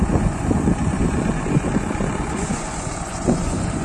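Engine of a wheeled earth-moving machine idling with a steady low rumble.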